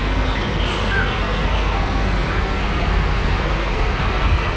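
Steady rushing outdoor noise, heaviest in the low end, with a few faint bird chirps about a second in.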